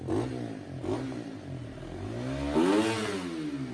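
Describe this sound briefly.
Honda Winner 150i single-cylinder four-stroke engine, fitted with a 65 mm big-bore piston, running in the stand and being revved.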